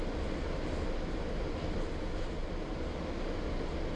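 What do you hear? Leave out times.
Steady low rumble of a double-decker bus in motion, engine and road noise heard from inside on the upper deck.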